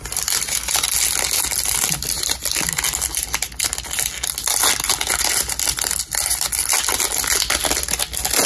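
Foil wrapper of a Panini Revolution basketball card pack crinkling and crackling as it is handled and torn open at the top seam.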